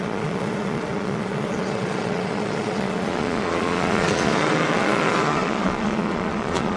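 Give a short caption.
Tractor engine running steadily under load, heard from inside the cab, as it powers a grain bag extractor unloading barley into a chaser bin.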